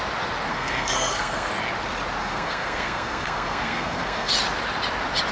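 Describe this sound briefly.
Background birds calling, monk parakeets and black-headed gulls.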